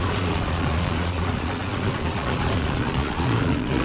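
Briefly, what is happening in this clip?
High-performance offshore race boat's engines idling, a steady low rumble.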